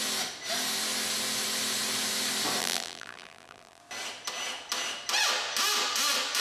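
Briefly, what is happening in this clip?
Cordless drill driver driving screws through the dishwasher's fixing holes into the door panel. The motor runs in short, evenly repeated bursts.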